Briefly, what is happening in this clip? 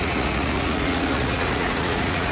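Mahindra tractor's diesel engine running at a steady speed, driving a multicrop thresher shelling maize.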